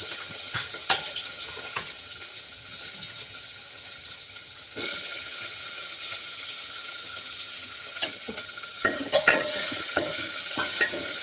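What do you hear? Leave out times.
Chopped onions sizzling steadily in hot oil in a metal pot. A spoon clicks and scrapes against the pot as they are stirred.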